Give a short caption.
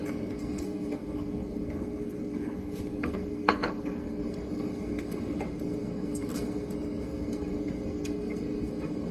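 Metal utensils clinking against a wire grill rack and a plate as grilled meat is lifted off: a few scattered sharp clinks.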